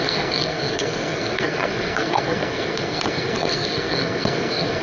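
A string of small, sharp clicks and taps from hands handling a plastic marinade container, over a faint, steady, high insect chirping.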